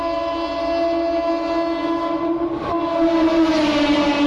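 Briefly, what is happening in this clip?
WAP-4 electric locomotive's horn sounding one long blast as the train approaches at speed.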